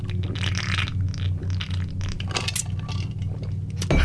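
A lawnmower engine running steadily: a low, pulsing hum with a few small clicks and rustles over it.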